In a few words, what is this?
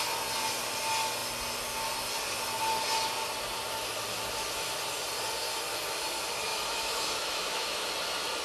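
table saw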